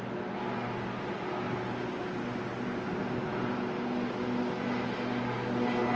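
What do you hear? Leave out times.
1981 Beech C-99 Airliner's twin PT6A turboprops at takeoff power.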